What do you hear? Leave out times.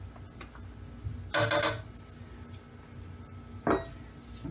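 Metal utensils clinking against a stainless steel stockpot as a teaspoon of colorant goes in and a stick blender is lowered into the soap batter.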